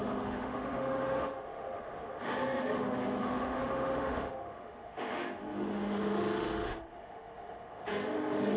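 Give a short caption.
Roughing gouge cutting a square maple blank spinning on a wood lathe, rounding it into a cylinder.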